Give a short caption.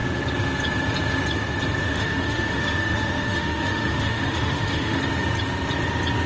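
Vehicle engine and road noise heard from inside the cab while driving on a highway, with a whine that slowly rises in pitch as the vehicle picks up speed and a faint regular ticking.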